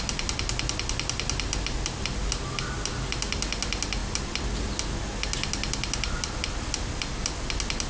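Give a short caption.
Axicom DPDT signal relay clicking as it switches between two LED circuits.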